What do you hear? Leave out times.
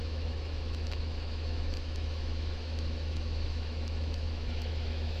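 Socata TB10 Tobago's four-cylinder Lycoming engine and propeller droning steadily in flight, heard inside the cockpit.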